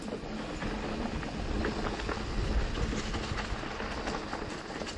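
Mountain bike rolling over a rough trail: continuous tyre and rolling noise with a low rumble, and many small clicks and rattles from stones and the bike.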